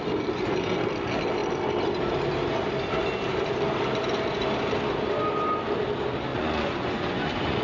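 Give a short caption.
Kolkata trams running along street-embedded rails, their steel wheels rumbling and clattering on the track, over steady city street traffic.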